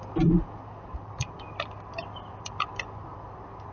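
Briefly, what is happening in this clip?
Scattered small clicks and ticks of hands working a rubber band around a soil-filled sock.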